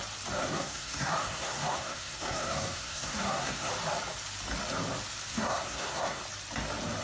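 A plastic slotted spatula stirring thick blended-tomato curry gravy in a non-stick frying pan, in wet scraping strokes about every half second to second. The gravy sizzles steadily in hot oil as it cooks down.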